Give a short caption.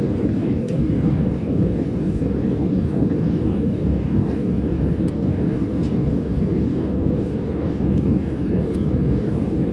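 Airbus A319 cabin noise in the climb after takeoff: a steady, low drone of the jet engines and airflow over the fuselage, without change.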